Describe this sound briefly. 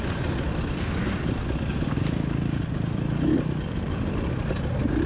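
Off-road dirt bike engine revving up and down in repeated bursts as the throttle is opened and closed, over a steady low rumble.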